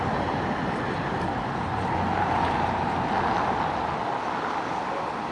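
Steady road traffic noise: cars passing on a busy street.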